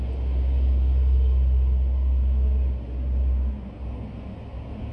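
A loud, steady low rumble that drops away about three and a half seconds in.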